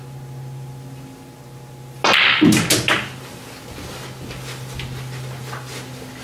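Snooker balls: a sharp click of cue tip on cue ball and cue ball on the black about two seconds in, then a few quick knocks as the potted black drops into the pocket.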